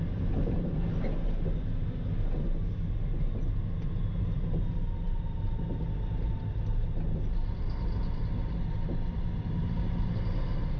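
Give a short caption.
Dump truck's diesel engine running steadily as the truck drives, with road and cab noise, heard from inside the cab.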